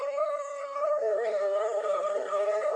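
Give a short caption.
A pack of Hudson Bay wolves howling in chorus.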